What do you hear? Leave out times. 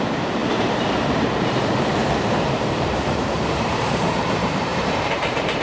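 Freight trains passing over slab track: a continuous rumble with the rhythmic clatter of wheels over the slab-track rail joints.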